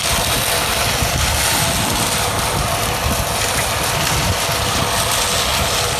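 New Holland CX6090 combine harvester at work in sunflower, its engine and threshing machinery making a steady drone with a faint even hum, heard at a distance while wind buffets the microphone.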